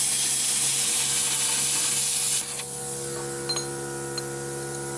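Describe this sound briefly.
Hypertherm Powermax30 AIR plasma cutter cutting through a steel track-frame plate.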